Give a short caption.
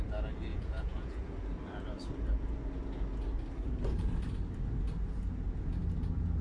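Road and engine noise inside a moving vehicle's cabin.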